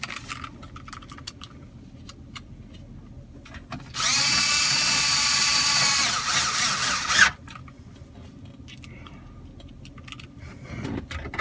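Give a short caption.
Cordless 1/4-inch electric screwdriver driving 7 mm screws.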